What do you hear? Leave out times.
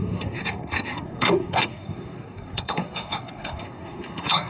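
Irregular metallic clicks and clinks of a steel tool and drum-brake hardware (shoes, springs, adjuster) being worked into place on a rear drum brake backing plate.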